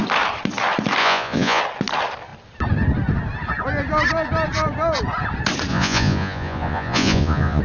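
A large flock of ducks in the air, a dense rush of wings with clicks, then an abrupt change to geese calling: short honks that rise and fall in pitch, with several sharp cracks between them.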